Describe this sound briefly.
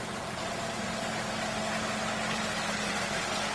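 Off-road 4x4 engines working through deep mud.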